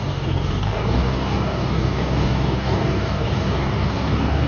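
Four-wheel-drive vehicle's engine running steadily at low revs, a constant low rumble.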